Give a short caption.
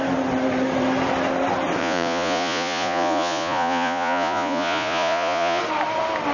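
Drift car engine revving hard.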